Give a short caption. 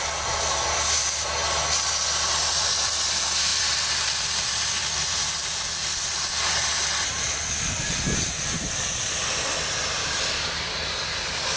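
Oxy-fuel cutting torch hissing steadily as its oxygen jet cuts through 20 mm steel plate.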